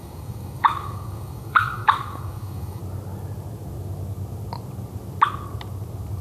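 Turkey diaphragm mouth call blown in short, sharp hen-turkey notes: one, then two in quick succession about a second later, then another near the end. This is loud calling meant to make a tom gobble.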